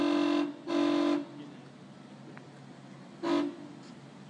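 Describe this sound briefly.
Car horn wired into the brake-light circuit, sounding in short loud blasts each time the brakes are applied.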